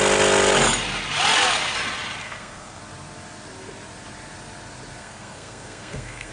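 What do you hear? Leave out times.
Electric hammer drill boring into a plastered wall, in three long runs with short pauses between, its motor whining steadily under load.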